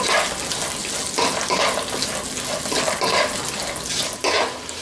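Peanuts, cashews, chana dal and raisins sizzling as they fry in ghee in a wok, with a wooden spatula scraping and tossing them in a few irregular strokes.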